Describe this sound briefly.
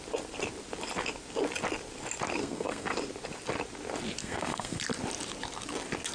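Close-miked chewing of a mouthful of pork-belly gimbap (seaweed-wrapped rice roll with lettuce and pickled radish), with many small crunches and clicks.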